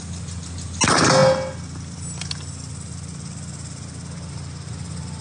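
A single shot from an Evanix REX-P .357 PCP air pistol built up as a mini-carbine with the rifle's air cylinder: a sharp crack about a second in with a short ringing tail, followed about a second later by a faint click.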